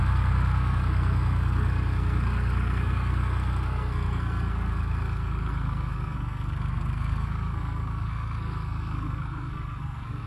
heiligenhaus, wiel, traktor
traktor des wieler bauern, nachmittags
soundmap: nrw
project: social ambiences/ listen to the people - in & outdoor nearfield recordings
wiel, bauernhof